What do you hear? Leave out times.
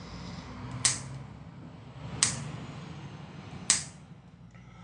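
Scissor-style dog nail clippers snipping through a poodle's claws: five sharp clicks at uneven intervals.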